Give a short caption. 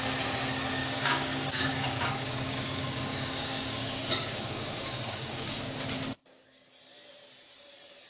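Metal workshop sounds: a steady machine hum with hiss, and a few sharp metallic clicks and knocks as steel pipe is worked, broken up by abrupt cuts.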